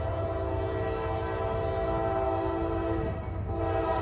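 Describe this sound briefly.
Norfolk Southern freight locomotive's multi-note air horn sounded in three blasts, long, shorter, long, its pitch dropping as the lead engines pass. Before it, the low rumble of the approaching train; after it, the steady clatter of the hopper cars' wheels on the rails.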